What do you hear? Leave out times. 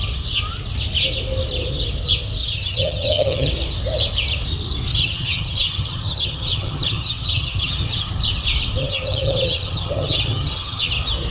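Many small birds chirping continuously in a rapid, dense chatter.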